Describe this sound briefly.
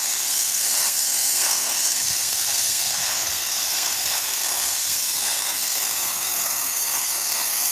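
Plasma cutter cutting a steel plate.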